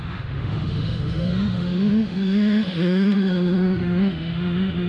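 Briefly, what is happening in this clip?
Motocross bike's engine under load, heard from the bike itself.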